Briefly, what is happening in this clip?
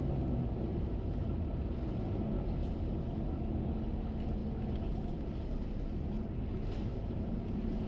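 Inside a KMB bus in motion: steady engine drone and road rumble, with the engine note shifting in pitch a few times.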